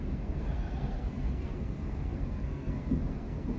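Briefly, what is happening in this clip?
Steady running rumble of a class 350 Desiro electric multiple unit heard inside the carriage: wheels on the track and body noise as the train travels at speed.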